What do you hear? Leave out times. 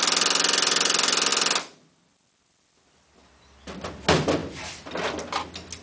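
Small metal tools and parts clinking and knocking on the aircraft's aluminium wing structure.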